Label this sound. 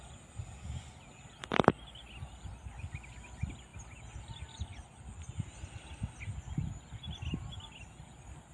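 outdoor ambience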